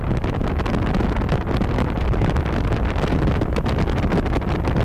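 Loud, steady rush of wind buffeting the microphone on the bow of a KNRM rescue boat running at high speed, over the drone of its engines and water rushing past the hull.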